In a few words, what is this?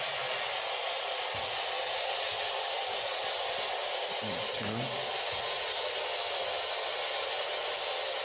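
hiss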